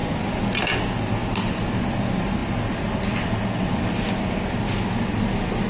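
Steady machine hum of bakery equipment, with two short sharp clinks about a second and one and a half seconds in.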